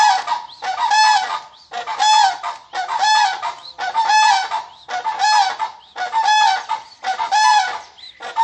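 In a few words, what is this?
crane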